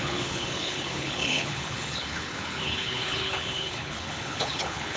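Steady noise of busy street traffic, with a couple of sharp metal clinks from the stall's steel pots and ladle near the end.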